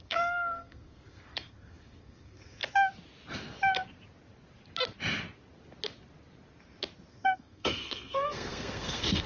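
Orange tabby cat giving several short, complaining meows, the first one longer, while being kissed on the head. Between the meows come sharp little smacks of the kisses, about one a second.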